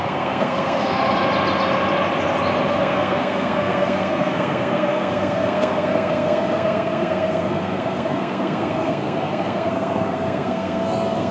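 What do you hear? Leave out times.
Berlin S-Bahn class 480 electric train accelerating away.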